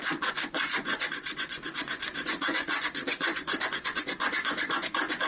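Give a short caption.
Wooden stylus scratching the black coating off a scratch-art sheet in rapid back-and-forth strokes, in runs broken by short pauses.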